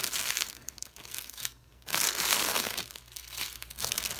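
Clear plastic bags crinkling as hands rummage through a packet of small bagged diamond-painting drills. The rustling comes in irregular bursts, with a short break just under two seconds in.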